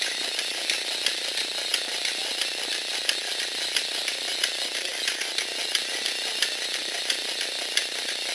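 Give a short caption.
Lego Technic Power Functions motor driving a four-legged walking robot: a steady whir with fast clicking and rattling from its plastic gear train and legs.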